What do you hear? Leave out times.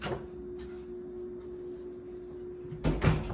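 Hotel room door with a keycard lock.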